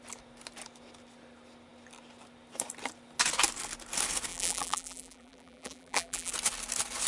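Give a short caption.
Plastic coin bag crinkling and half-dollar coins clicking against each other in irregular bursts as gloved hands dig handfuls out of the bag.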